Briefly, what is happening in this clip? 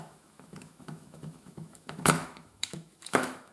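Small screwdriver working a brass screw terminal on a plastic extension board, with scattered light clicks and scrapes.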